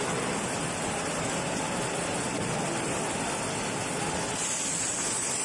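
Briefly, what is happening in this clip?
Kitchen towel paper rewinding line running: a steady din of motors and rollers.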